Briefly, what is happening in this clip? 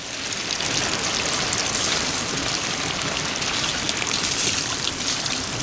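Coated chicken pieces deep-frying in hot oil in a kadai: the oil sizzles and bubbles steadily with fine crackling.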